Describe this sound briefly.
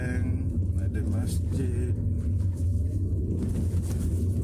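Steady low road and engine hum of a car driving, heard from inside the cabin, with light clicks and rattles over it.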